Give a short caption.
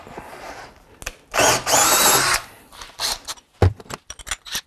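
Cordless drill boring a 2-9/16-inch self-feed wood bit through a pine 2x6.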